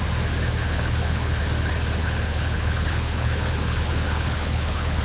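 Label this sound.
boat engine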